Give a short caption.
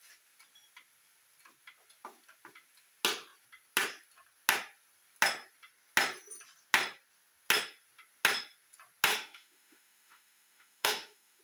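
Hammer blows on a block set over a cylinder liner, driving the reversed liner down into the bore of an Isuzu Panther diesel engine block. A few light taps come first.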